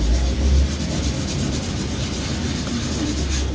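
Round hand-held pad rubbing over the back of paper laid on an inked linden woodblock, pressing the watercolour print: a faint, continuous scratchy rubbing.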